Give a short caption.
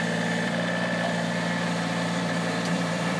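Kubota L35 tractor-loader-backhoe's diesel engine running steadily while its hydraulic functions are worked.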